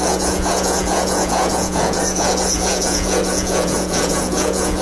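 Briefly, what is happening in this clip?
A steel chisel rubbed back and forth across a sharpening stone, a continuous gritty scraping of quick strokes.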